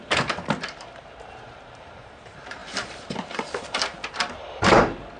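A door being handled: scattered clicks and knocks, then a loud low thump about four and a half seconds in and a smaller knock just before the end.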